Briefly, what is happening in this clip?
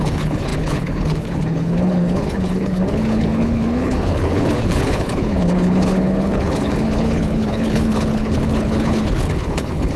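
Off-road rally vehicle's engine running hard as it drives over a rough grass track, its pitch climbing and dropping several times with the revs and gear changes, amid constant rattles and knocks from the vehicle bouncing over the bumps.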